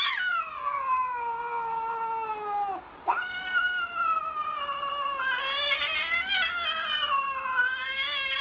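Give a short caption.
Cat yowling in long drawn-out wails, the threat caterwaul of a cat standing with its back arched. A short call, a pause.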